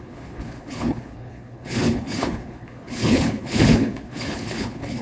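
Layers of fabric being slid and smoothed by hand across a sewing machine table: a few rubbing, rustling swishes in the second half, the last the loudest.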